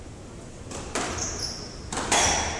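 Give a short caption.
Squash rally.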